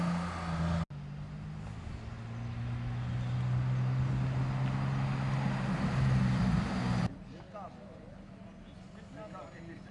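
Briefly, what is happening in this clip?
Renault Alpine sports car engine running as the car pulls away and accelerates, its pitch rising with the revs.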